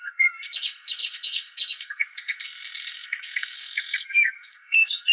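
Birds chirping and whistling in a quick run of short calls, with a couple of buzzy rasps in the middle, cutting off abruptly near the end.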